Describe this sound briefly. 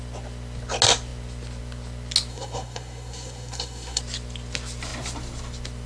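Tangram pieces being handled and set down on a board: scattered light taps and clicks.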